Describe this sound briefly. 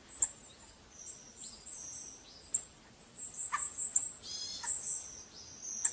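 Birds chirping and calling: many short, high notes and quick trills, overlapping and repeating throughout.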